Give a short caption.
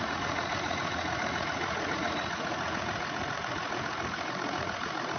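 1995 Dodge Ram's 12-valve Cummins 5.9-litre inline-six turbo diesel with a P-pump idling steadily shortly after a start-up, heard close up under the open hood.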